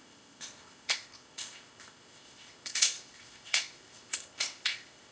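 Cooked king crab leg shells being cracked and snapped apart by hand: a string of sharp cracks and snaps, the loudest a little past the middle.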